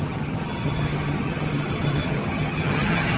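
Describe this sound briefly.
Metro train running through the station.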